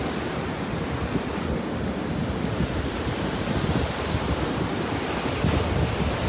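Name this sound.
ocean surf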